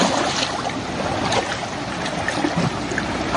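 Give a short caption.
Sea waves washing with wind: a steady rushing sound with a few faint clicks.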